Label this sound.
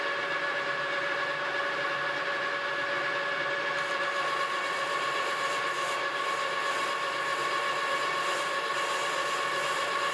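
lathe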